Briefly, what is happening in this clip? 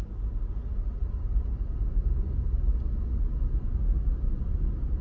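Car driving on city roads.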